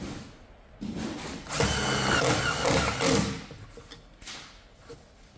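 A cordless impact driver drives a screw through a metal solar-panel mounting bracket into a wooden frame. It runs for about two and a half seconds, starting about a second in, with the motor whining and several surges as the screw is driven home.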